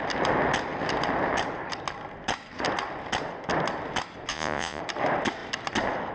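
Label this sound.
paintball marker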